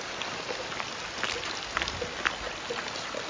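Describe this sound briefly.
Light rain falling, with many scattered drops ticking close by.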